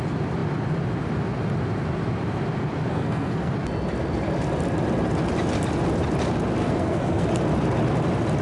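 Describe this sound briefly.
Jet airliner cabin noise: a steady, dense rumble of engines and airflow heard from inside the cabin, shifting slightly a couple of times as the footage cuts between flight stages.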